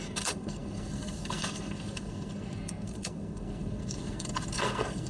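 Steady low hum of an idling car engine heard inside the cabin, with a few short clicks and knocks from a foam drink cup being handled.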